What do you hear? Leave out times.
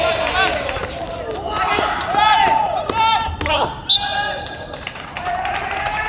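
Footballers shouting and calling to each other during play, with the thumps of the ball being kicked.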